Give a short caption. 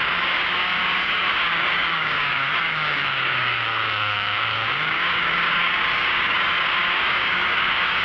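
Motorcycle engine heard onboard on a circuit lap, its pitch climbing, holding high, dropping as it slows and climbing again several times. A steady rush of wind on the microphone runs under it.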